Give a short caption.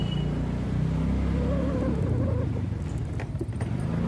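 Engine and road rumble of a car driving slowly, heard from inside the cabin.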